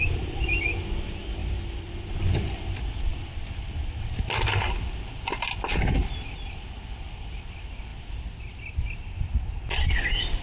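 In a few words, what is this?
blue jay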